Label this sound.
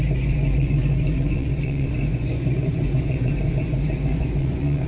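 car engine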